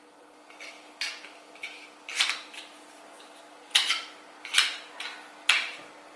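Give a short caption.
Sharp clicks and knocks from a small wooden-handled hand tool being handled and taken apart: about six louder clicks spread unevenly, with a few fainter ones between.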